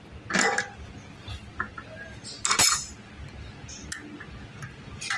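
Metal tools clinking and scraping on a bicycle's 8-speed freewheel as it is being taken off the wheel with a freewheel removal tool, with one sharp metallic knock near the middle.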